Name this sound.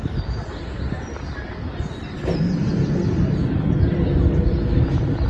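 jet airliner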